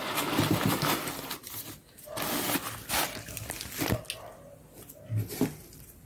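Hands handling a new sneaker: faint rustling and rubbing of the shoe's fabric and padded collar, in two stretches, with one sharp click about three and a half seconds in and a few soft taps after.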